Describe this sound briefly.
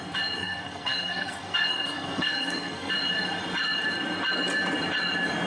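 EMD diesel-electric locomotive rolling slowly past, its wheels squealing in high, repeated screeches.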